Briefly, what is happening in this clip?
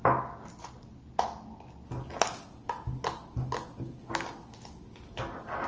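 Wet slime being kneaded and pulled by hand in a glass bowl.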